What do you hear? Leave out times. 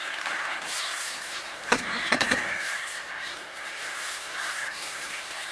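Crows cawing again and again, over a steady hiss of water pouring from a plastic bottle into a pot of sand and water.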